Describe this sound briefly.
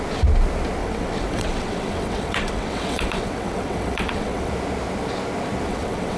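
Separate keypresses on a Cyberboard R3 mechanical keyboard with lubed Boba U4T tactile switches, an aluminum plate and POM keycaps.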